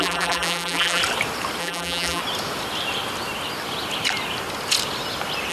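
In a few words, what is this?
river water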